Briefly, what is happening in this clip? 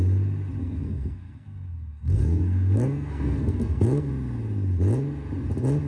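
BMW E36 328i's 2.8-litre straight-six starting up through an Eisenmann Race rear silencer with Schmiedmann manifold and catalytic converters, flaring briefly and settling to idle.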